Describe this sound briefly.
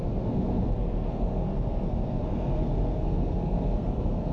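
Interior sound of a Porsche Panamera Turbo's twin-turbo V8 pulling at about 6,000 rpm in sixth gear near 300 km/h, under a heavy, steady rush of wind and road noise.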